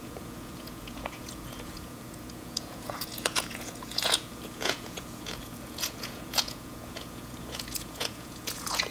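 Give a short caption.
Close-miked chewing of sticky rice and crisp raw leafy greens, with sharp crunches and clicks at irregular intervals. A faint steady hum runs underneath.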